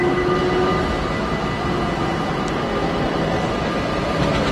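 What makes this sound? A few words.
rail maintenance vehicle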